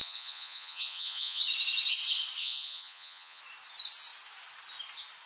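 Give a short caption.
Songbirds singing.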